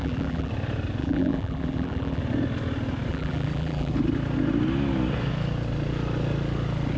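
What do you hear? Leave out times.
The 2022 KTM 300 XC-W's single-cylinder two-stroke engine runs at low revs while the bike is ridden slowly.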